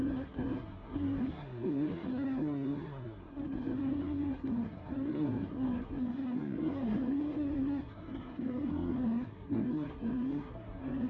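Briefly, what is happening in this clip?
Enduro dirt bike engine under hard riding, its note rising and falling continuously as the throttle is worked, with many brief drops where the throttle is chopped.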